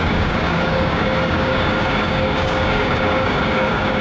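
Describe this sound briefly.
Melbourne electric trams on street track. First a tram's motor whine rises in pitch as it pulls away.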